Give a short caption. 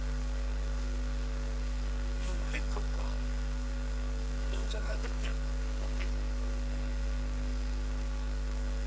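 Loud, steady electrical mains hum with a buzz of many even overtones, unchanging throughout. Faint snatches of a distant voice come and go beneath it.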